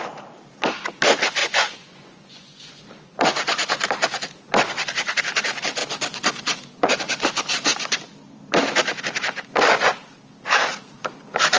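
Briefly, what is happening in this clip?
Paper shop towel rubbing acrylic paint over a joint-compound (sheetrock mud) textured surface on heavy watercolor paper.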